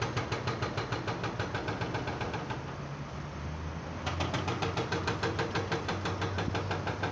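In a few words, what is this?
demolition machinery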